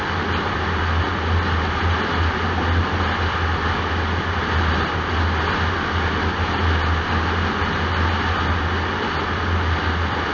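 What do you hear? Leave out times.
Car driving at motorway speed: steady tyre and road noise with a constant low drone.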